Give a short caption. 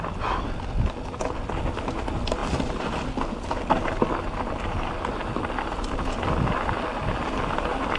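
Polygon Siskiu T7 full-suspension mountain bike riding down a dirt and gravel trail.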